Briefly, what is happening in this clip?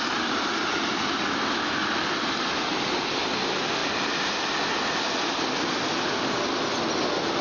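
Freight train wagons rolling past at close range: a loud, steady rumble of wheels on rail.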